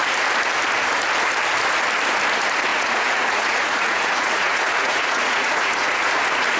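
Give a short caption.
A large audience applauding loudly and steadily, a sustained round of clapping.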